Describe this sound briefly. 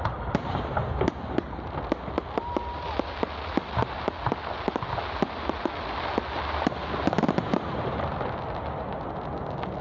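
Professional aerial fireworks display: shells bursting one after another with many sharp bangs over a continuous rumble.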